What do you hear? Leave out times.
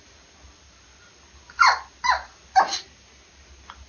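Young Yorkshire terrier barking at her reflection in a mirror.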